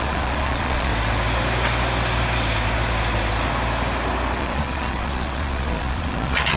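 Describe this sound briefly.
Caterpillar 312B hydraulic excavator's diesel engine running steadily under load as it digs soil and loads a dump truck, its sound swelling and easing with the work.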